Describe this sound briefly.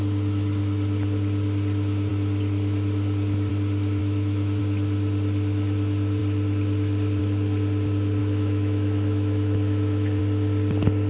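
Aquarium air pump humming steadily, with a faint hiss of air running to a sponge filter.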